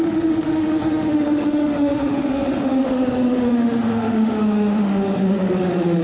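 Berlin S-Bahn class 485 electric train pulling into the station. Its motor whine falls steadily in pitch as it slows, over a steady rumble of wheels on rail.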